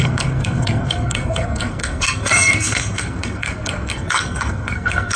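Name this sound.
utensil on bowl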